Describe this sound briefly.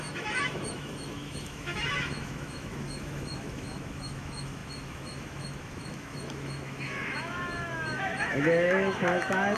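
Indistinct voices of players and onlookers over outdoor background noise.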